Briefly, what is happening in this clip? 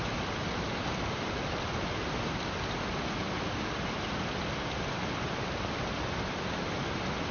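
Steady rain falling on a lawn and trees: an even hiss that holds at the same level throughout.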